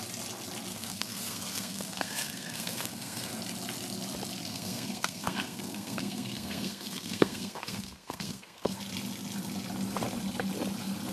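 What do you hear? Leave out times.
Water rushing steadily in a mountain stream, with irregular footsteps and clicks of a hiker walking on the trail and wooden footbridge planks.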